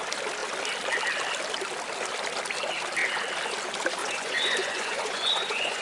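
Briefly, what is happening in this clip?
Nature ambience track of steadily running water.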